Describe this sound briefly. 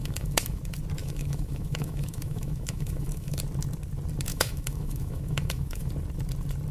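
Open fire burning: a steady low rumble with frequent sharp crackles and pops scattered at irregular intervals.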